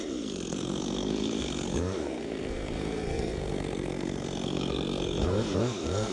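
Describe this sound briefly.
Newly rebuilt chainsaw revved up and down in quick bursts.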